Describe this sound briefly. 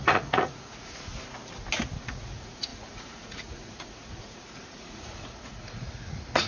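Manual large-format tile cutter being worked on 9 mm porcelain tile: scattered metallic clicks and clinks.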